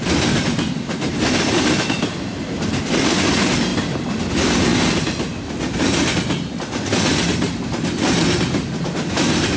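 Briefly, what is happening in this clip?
Double-stack intermodal freight train of articulated well cars rolling past close by, its wheels clacking in a steady rhythm over the track and a junction switch.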